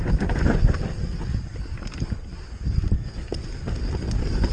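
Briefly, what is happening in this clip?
Giant Reign enduro mountain bike descending a dry dirt trail at speed: tyres rumbling over dirt and roots, with the bike knocking and rattling over bumps and wind buffeting the microphone.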